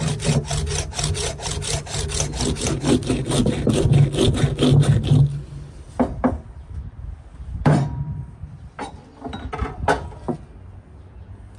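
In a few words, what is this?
blade on bone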